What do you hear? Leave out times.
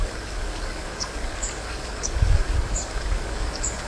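Shallow woodland stream trickling steadily, with scattered short, high bird chirps and a few low rumbles.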